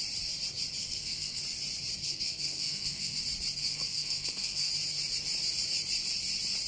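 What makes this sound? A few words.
insects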